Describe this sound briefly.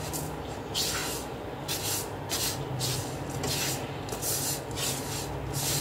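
Silicone spatula scraping and rubbing across a nonstick pan, stirring sugar-coated young coconut strips as they are dried out for coconut jam; quick, irregular strokes over a faint steady low hum.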